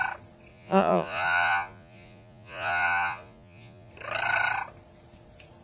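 A domestic cat meowing four times, each call short and about a second and a half apart.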